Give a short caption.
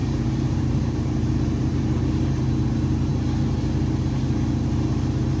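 A towing boat's engine drones steadily under the hiss of churning wake water.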